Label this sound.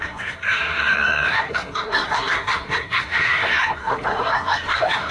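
laughter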